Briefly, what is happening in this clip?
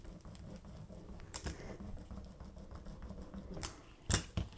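A hand brayer's rubber roller rolling back and forth over transfer tape and vinyl on a tabletop, a low rumble with small clicks from the roller's frame, to press the vinyl decal onto the tape.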